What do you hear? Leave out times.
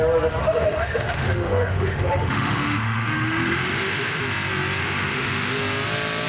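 Pickup truck engines at full throttle in a truck pull, held at high steady revs while dragging a weighted pulling sled.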